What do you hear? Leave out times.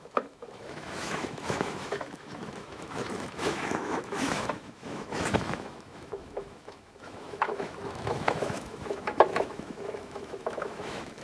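Hands fitting a plastic CT clamp and its lead around the electricity meter's incoming tails: scattered sharp plastic clicks with cable and clothing rustling between them.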